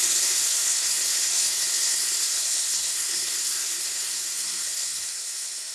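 Train air brake venting: a loud, steady hiss of escaping compressed air that began suddenly and slowly fades.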